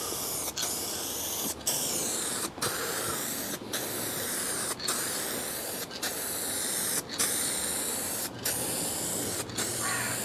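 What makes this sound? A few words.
spray can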